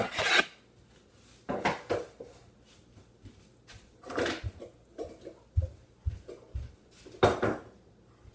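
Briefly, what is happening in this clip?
Kitchen clatter.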